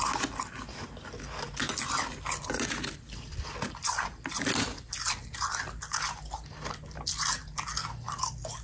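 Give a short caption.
Close-up chewing and crunching of soft, powdery shaved ice, a dense run of fine irregular crackles, with a metal spoon scooping it from an enamel bowl.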